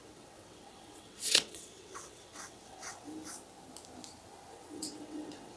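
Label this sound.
clicks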